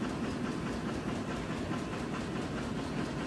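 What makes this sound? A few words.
HVAC equipment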